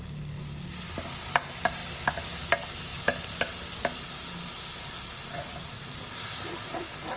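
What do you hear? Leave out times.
Chopped shallots, garlic and chilies sizzling in hot oil in a wok.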